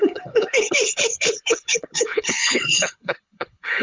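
A person laughing hard: a fast run of short laughs, rising into a high-pitched squeal about two and a half seconds in, then trailing off in a few quieter laughs.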